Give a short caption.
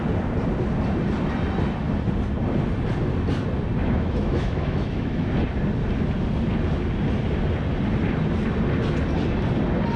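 Passenger train coach pulling out of a station and gathering pace, heard from the open coach door: a steady, loud rumble of wheels on rail with rushing air.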